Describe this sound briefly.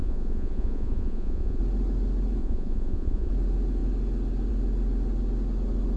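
Car engine heard from inside the cabin, idling steadily while stopped.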